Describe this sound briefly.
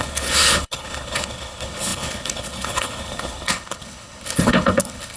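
Hard plastic action-figure armor parts being handled and clicked onto a Robot Damashii Gundam Exia figure: scattered sharp clicks and taps.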